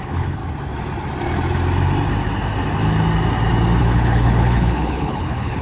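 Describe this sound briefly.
Caterpillar diesel engine of a 2003 Peterbilt 357 day cab running, its revs rising and easing off several times. A few brief sharp sounds cut in over it.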